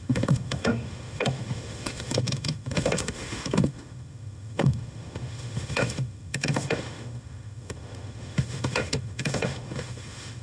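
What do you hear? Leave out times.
Clutch pedal assembly of a 1995 Nissan Hardbody pickup clicking as the pedal is pushed in and let back: a series of sharp clicks at uneven spacing, from a part the owner cannot yet pin down.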